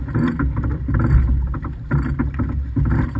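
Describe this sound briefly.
Wind buffeting the microphone and water rushing along the hull of a sailing yacht under way.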